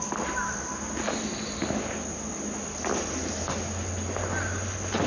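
Steady high-pitched chorus of insects in summer woodland, one continuous buzz, with a few faint footsteps.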